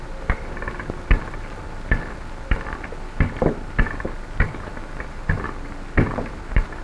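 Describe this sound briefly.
Pizza dough being rolled out thin with a rolling pin on a board.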